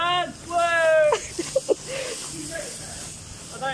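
Voices laughing and calling out in the first second and a half, over the steady hiss and low hum of an inflatable costume's battery-powered blower fan.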